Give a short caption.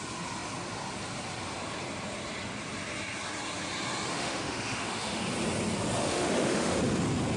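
Twin jet engines of taxiing F-15SG fighters running steadily.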